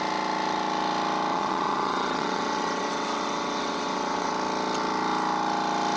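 Oil-free air compressor unit running steadily under load, an even, unchanging machine drone, as tank pressure climbs past 120 PSI close to its maximum.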